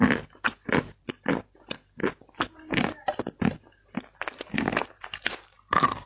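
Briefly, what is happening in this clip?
A person chewing crunchy food right at a headset microphone.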